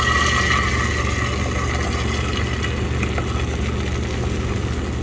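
Beaten egg sizzling as it is poured into hot butter in a frying pan, inside a hole cut in a slice of bread; the sizzle dies down gradually.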